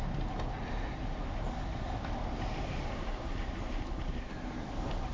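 Steady low rumble of a bicycle ride: wind buffeting the microphone and tyres rolling on a paved path.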